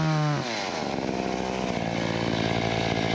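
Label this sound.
chainsaw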